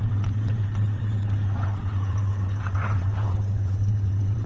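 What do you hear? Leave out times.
A hooked fish being played on rod and reel: reel winding and rhythmic handling knocks over a steady low hum.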